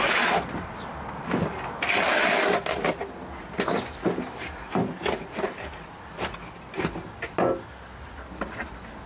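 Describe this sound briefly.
Metal shovel mixing garden soil with fertiliser in a plastic wheelbarrow.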